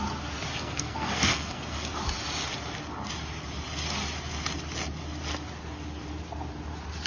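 Rustling and crackling of leafy radish tops as bunches of freshly pulled radishes are handled, laid into a wicker basket, and another radish is pulled from the soil.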